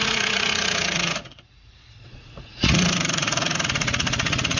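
Impact wrench tightening a subframe bushing bolt. A first run of about a second and a half with the motor spinning up and holding pitch, a short pause, then a longer run of rapid, even hammering as the bolt is driven tight.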